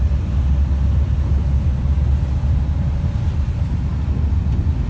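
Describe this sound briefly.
Steady low engine and road rumble heard inside a moving truck's cab.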